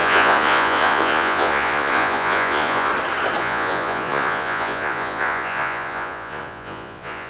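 Audience applauding, a dense patter of many hands clapping that gradually fades out.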